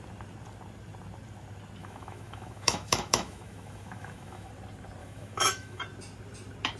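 Metal ladle clinking three times in quick succession against a steel saucepan, then a stainless steel lid clattering onto the pot, followed a second later by a single click. Underneath is the faint steady sound of the rice and vegetables boiling on the gas burner.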